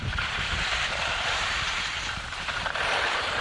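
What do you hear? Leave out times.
Wind rushing over the microphone and skis hissing and scraping on packed snow during a fast downhill run.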